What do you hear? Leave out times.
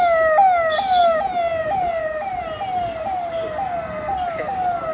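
Ambulance siren.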